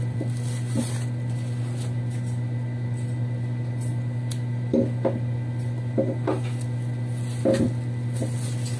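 Honda K20 plastic ignition coil packs knocked and set down on a wooden tabletop: a handful of sharp clunks, the loudest right at the start and around four and a half and seven and a half seconds in, with bubble wrap crinkling between them. A steady low hum runs underneath.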